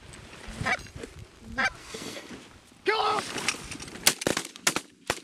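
Canada geese honking as they come in, then a rapid volley of about five shotgun blasts in just over a second near the end.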